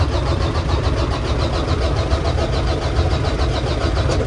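Volvo truck's diesel engine being cranked by its starter with a fast, even pulsing, without catching, until the cranking stops abruptly near the end. It is a no-start: the engine has not fired despite a new fuel pump, sensors, fuel line and valves.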